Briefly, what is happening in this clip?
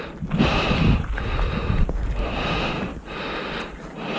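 Heavy, rhythmic panting close to the microphone, in a quick, even rhythm: a hiker breathing hard from the exertion of climbing a steep granite slope.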